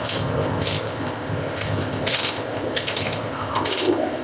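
Small knife slicing through a raw onion held in the hand, an irregular series of short crisp cuts, under a faint steady low hum.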